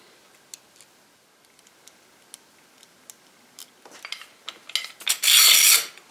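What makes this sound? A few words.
bar clamp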